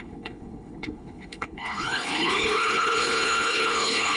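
A few sharp clicks, then a Bissell mini cordless handheld vacuum switches on about two seconds in, its motor winding up in pitch and settling into a steady whine.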